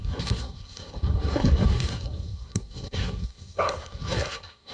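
Backpack straps and buckles being fastened and adjusted, with rustling and a couple of sharp clicks, the loudest about half a second in. About four seconds in a dog gives a short, high yelp.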